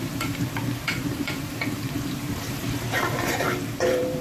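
Sliced onions sizzling as they fry in oil in a steel pot, while a spoon stirs them, clicking sharply against the pot several times in the first two seconds and scraping more busily from about three seconds in.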